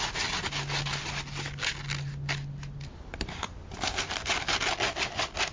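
Sandpaper rubbed by hand in quick back-and-forth strokes over a small wooden handle, smoothing raw branch wood. The strokes pause briefly a little past halfway, then resume.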